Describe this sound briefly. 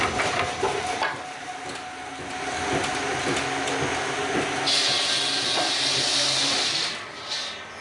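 Chinese log-peeling machine running, its electric motors and spiral steel rollers turning a log against the cutter: a loud, continuous, rough mechanical rattle.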